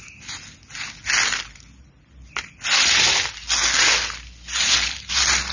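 A hand scratching and raking through dry fallen leaves on the ground: an irregular run of short rustling, crunching strokes, loudest about two and a half seconds in.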